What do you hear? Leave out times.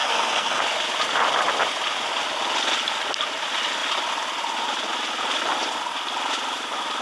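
Dirt bike riding down a wet dirt trail: a steady rushing noise of wind and tyres on the trail.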